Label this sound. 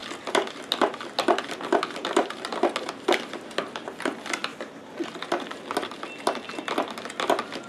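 spoon stirring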